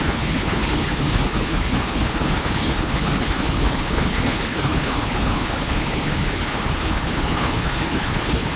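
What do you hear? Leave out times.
Steady background noise of a large airport terminal corridor, with a few short hisses.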